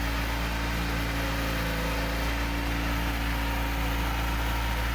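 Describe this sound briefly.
Ford GT95 lawn tractor's engine running steadily as it drives.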